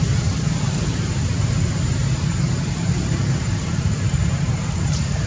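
Steady outdoor background noise: a low rumble with an even hiss over it and a thin, steady high whine.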